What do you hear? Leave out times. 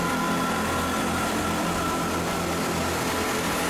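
Class 166 Turbo diesel multiple unit running past and away along the platform. Its diesel engines hum steadily with a high whine, over wheel and rail noise.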